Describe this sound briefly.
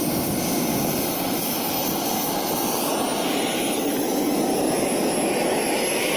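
Radio-controlled model jet's engine running steadily as the model taxis: a thin, high whine over an even rushing noise.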